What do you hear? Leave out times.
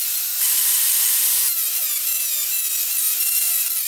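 High-speed rotary tool with a small burr bit carving into wood: a steady high whine and hiss whose pitch wavers as the bit bites.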